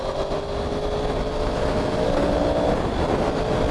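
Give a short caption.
A 2023 Yamaha R1's crossplane inline-four engine cruising at highway speed, under a steady rush of wind on the microphone.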